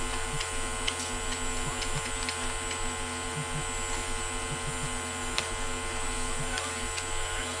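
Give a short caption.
Steady electrical mains hum with many overtones, with faint clicks scattered through it.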